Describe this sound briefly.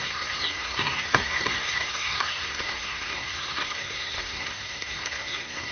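Stovetop cooking: short high chirps run throughout over a soft background.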